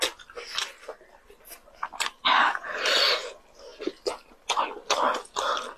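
Close-miked chewing and biting of grilled squid: wet mouth clicks and smacks, with a few longer, louder chewing bursts about two and a half seconds in and again about four and a half seconds in.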